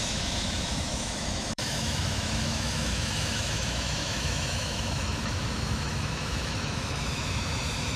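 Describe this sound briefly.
Fire engine and aerial ladder platform engines running their pumps in a steady, loud drone.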